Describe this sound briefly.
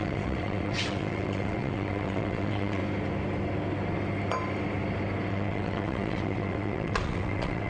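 Steady low electrical hum of refrigerated drinks display fridges, with a few sharp clinks and knocks of glass bottles being handled.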